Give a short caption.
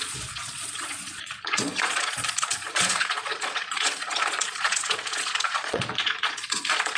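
Ikan bilis (dried anchovies) deep-frying in plenty of hot oil in a wok.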